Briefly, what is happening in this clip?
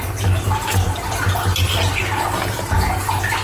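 Water trickling and dripping, with a few light clinks over a steady low hum.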